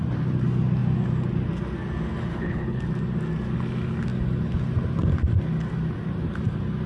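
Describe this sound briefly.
Steady low rumble of a motor vehicle's engine running.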